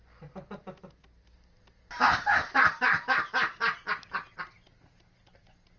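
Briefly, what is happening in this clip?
A person's voice making rapid, pulsing cackling sounds: three short bursts.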